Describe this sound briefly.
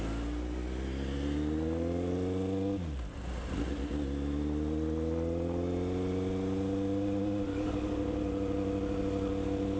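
Kawasaki Z800's inline-four engine pulling away under throttle.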